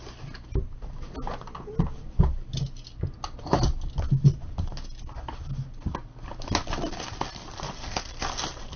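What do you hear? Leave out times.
Clear plastic shrink-wrap being torn and crinkled off a sealed box of trading cards, loudest in two stretches, with scattered clicks and taps of the box and cards being handled.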